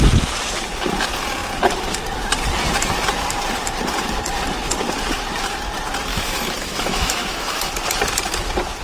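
Focus Sam2 6.8 e-mountain bike rolling down a dry, leaf-covered forest trail: a steady rustle of tyres over leaves, with many scattered clicks and knocks from the bike and the ground, and a faint steady whine underneath. A short low thump opens it.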